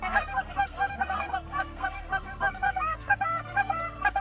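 A flock of Canada geese honking, with many overlapping calls a few times a second that start just after the beginning and go on without a break.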